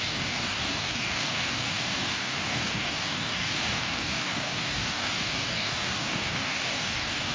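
Waterfall pouring over rock ledges into a pool: a steady, even rush of water that does not change.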